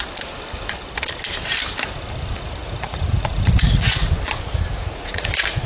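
Double-aught buckshot shells being pushed into a Remington 870 pump shotgun's tube magazine: a run of small metallic clicks. Near the end come two louder clacks as the pump action is worked.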